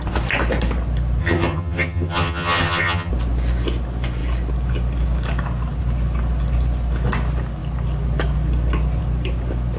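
Person biting and chewing a piece of stromboli close to the microphone, with irregular sharp mouth clicks and smacks.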